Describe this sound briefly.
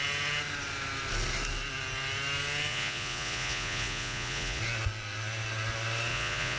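Racing kart engine running at full race pace, heard onboard. Its pitch climbs on the straights and drops sharply under braking into the corners, several times over.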